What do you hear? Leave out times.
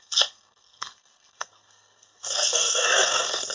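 Handmade paper-and-tape toy gun being handled and worked: several short paper rustles and taps.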